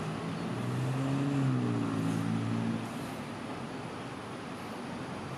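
Road traffic noise, with a motor vehicle's engine hum that swells about a second in and drops away at about three seconds as it passes.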